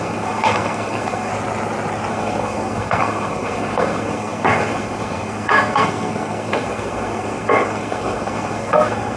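A wooden spatula stirring food in a stainless steel pot. It gives short knocks and scrapes at irregular spacing, roughly once a second, and the loudest comes near the end.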